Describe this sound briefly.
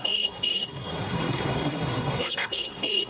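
Vehicle horn honking.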